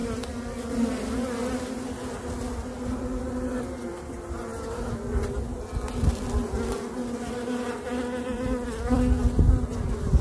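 Steady hum of a honeybee colony buzzing over the exposed frames of an open hive. A few low thumps come in near the end.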